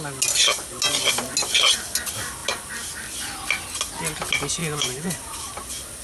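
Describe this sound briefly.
Metal spatula stirring vermicelli frying in oil in a metal kadai: repeated sharp scrapes and clinks against the pan, over a sizzle of hot oil.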